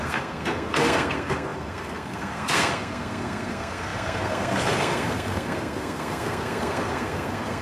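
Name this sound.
handcart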